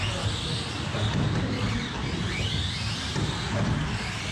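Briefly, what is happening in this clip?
Several 1/18-scale electric RC cars racing, their motors whining high.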